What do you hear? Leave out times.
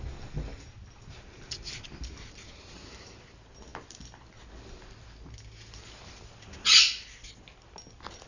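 Dachshund puppies playing rough, with scuffling and small noises from the dogs.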